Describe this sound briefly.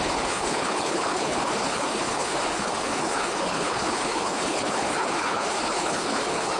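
Steady rushing noise of the rainforest outdoors.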